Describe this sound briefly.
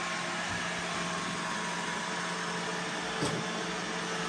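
iRobot Roomba i3+ robot vacuum running across a hardwood floor: a steady whir of its motor and brushes.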